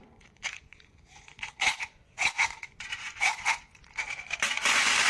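Skittles being shaken out of a plastic tube and clattering into a metal tin in short bursts, then pouring in a dense continuous clatter for about the last second.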